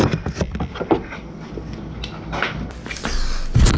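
Knocks, bumps and rustling of someone moving about and handling things, with a loud thump right at the start and another near the end.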